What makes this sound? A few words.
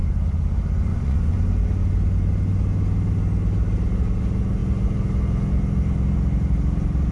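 car engine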